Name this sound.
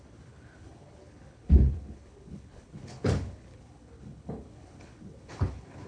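knocks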